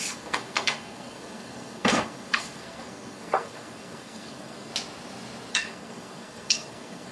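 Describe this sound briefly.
Small tools and printer parts, a screwdriver and the plastic filament spool holder pieces, set down and picked up on a glass tabletop: about ten scattered clicks and knocks.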